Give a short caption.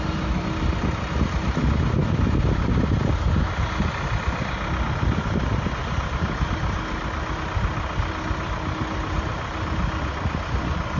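Deutz-Fahr Agrotron 6160 tractor's six-cylinder diesel engine running steadily under load while pulling a reversible plough through the soil, as the tractor draws away.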